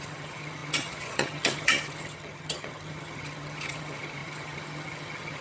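A spatula stirring a thick spinach curry in a stainless-steel pan, with several scrapes and knocks against the pan, most of them in the first half. A steady low hum runs beneath.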